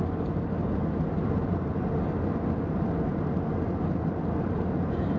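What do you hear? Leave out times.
Steady cabin noise of an Airbus A320 airliner in cruise, heard from a seat beside the wing: an even drone of jet engines and airflow, with a faint steady hum.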